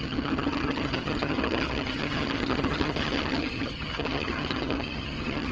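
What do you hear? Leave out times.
Mountain bike running down a dirt trail.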